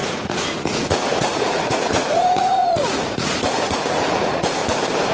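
Street fireworks going off close by: a rapid, uneven run of sharp bangs and crackles over a continuous noisy din, with a single rising-then-falling whistle about halfway through.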